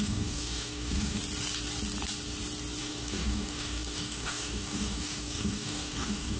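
A wooden spatula stirring and scraping a grated-coconut mixture with curry leaves in a nonstick pan, with a light, steady sizzle of frying in coconut oil. A steady low hum runs underneath.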